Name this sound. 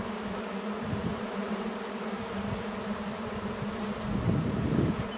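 honeybee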